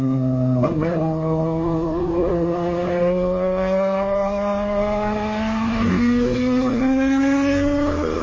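Yamaha XJ6 inline-four motorcycle engine through a straight-through 3-inch stainless exhaust with no muffler, accelerating hard. There is a brief break in the engine note about half a second in, like a gear change, and then the revs climb steadily and unbroken for the rest.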